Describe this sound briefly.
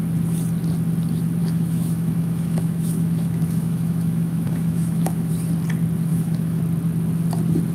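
Bernese Mountain Dog gnawing on a long chew.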